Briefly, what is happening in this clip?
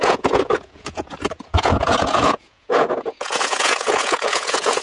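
Clear plastic blister tray crinkling and crackling with many sharp clicks as it is handled and flexed to free an action figure.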